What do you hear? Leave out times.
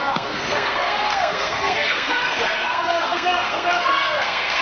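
A basketball bouncing on a sports-hall floor amid children's shouting voices.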